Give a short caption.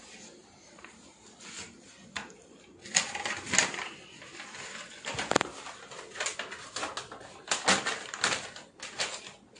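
Paper banknotes and bundles of notes being handled.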